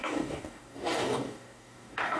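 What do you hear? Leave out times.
Hand assembly with a screwdriver: M5 screws driven through a plastic bracket into T-slot nuts in an aluminium extrusion, with scattered clicks, light scraping and knocks as the extrusion and small metal parts are handled on a wooden table.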